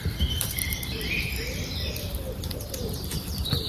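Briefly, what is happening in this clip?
Wild birds chirping and calling in the surrounding woods, faint, in several short chirps and brief trills, with a few faint clicks.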